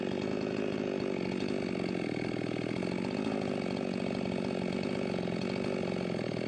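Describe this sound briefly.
Stihl MS441 two-stroke chainsaw with a 52 mm big-bore Caber cylinder, now broken in, and a 28-inch bar, cutting a large oak log under load.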